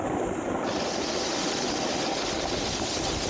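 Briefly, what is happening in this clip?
Snowboard scraping and chattering over icy, hard-packed snow, with wind buffeting the microphone.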